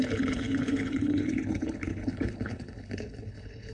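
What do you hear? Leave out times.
Water being poured into a glass carafe, the pitch of the filling rising as the carafe fills.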